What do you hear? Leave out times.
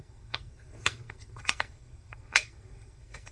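Eating sounds close to the microphone: scattered light clicks and taps, irregular in spacing.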